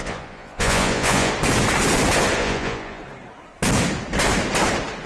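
Firecrackers packed inside the burning Böögg, the straw snowman effigy of Zürich's Sechseläuten, going off in a rapid string of loud bangs, each fading off quickly, with a lull about two and a half seconds in before another cluster.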